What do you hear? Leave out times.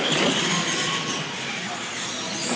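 Electric radio-controlled monster trucks racing, their motors giving a high whine that shifts with throttle, with sharp knocks as the trucks hit the ramps and land, over voices in the background.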